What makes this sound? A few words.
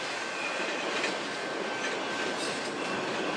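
freight train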